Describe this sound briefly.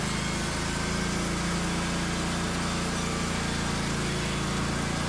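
Wood-Mizer LT35 band sawmill running steadily, its engine under load as the band blade saws through a red oak quarter.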